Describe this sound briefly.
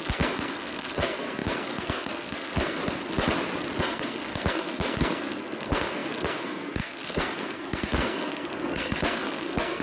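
A 36-shot, 200-gram consumer firework cake firing: a fast, uneven run of sharp shot reports and bursts over continuous crackling from its sparkle effects.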